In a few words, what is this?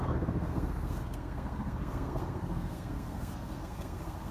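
helicopter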